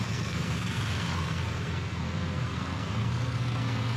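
Road vehicle engines running close by, a steady low rumble with traffic hiss, a deeper engine note swelling about three seconds in.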